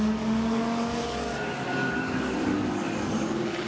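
Race car engine running at speed, a steady sustained note over road and track noise.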